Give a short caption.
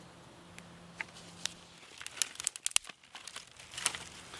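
Dry ash sticks and twigs being handled and laid down for a fire base.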